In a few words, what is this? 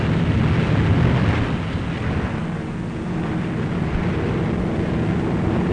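aircraft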